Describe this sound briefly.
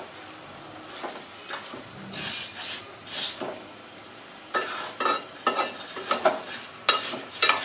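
A steel spoon stirs and scrapes chopped mutton, onions and spice paste in an aluminium pot over a gas flame, making repeated quick scrapes and clinks against the metal with a light sizzle under them.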